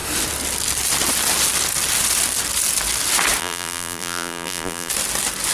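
A clear plastic bag crinkling and rustling as broken slabs of pressed cocoa cake are loaded into it, with scattered clicks of the pieces knocking together. A brief high squeal, the loudest sound, comes near the end.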